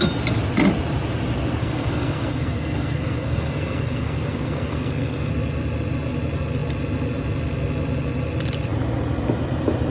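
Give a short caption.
Water boiling hard in a frying pan on a stove: a steady low rumble.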